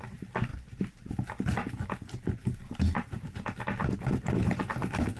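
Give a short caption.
Cornflour being mixed into a shampoo slime, with irregular knocks and clicks as the mixture is worked.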